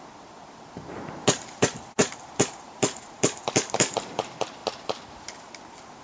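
Airsoft gun fired as a string of about twenty single shots over some four seconds, irregularly spaced and closest together in the middle, growing weaker toward the end.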